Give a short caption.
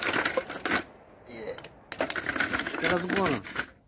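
Homemade tracked robot's drive and track links clattering rapidly as it is driven against a log held fixed in its path, in two bursts.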